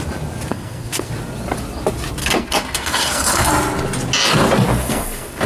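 A house's storm door being unlatched, opened and walked through: a few sharp clicks from the latch and handle, then a rushing, rattling stretch as it swings, and louder knocks with footsteps near the end.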